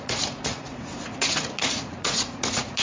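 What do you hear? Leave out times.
Deck of cards shuffled by hand.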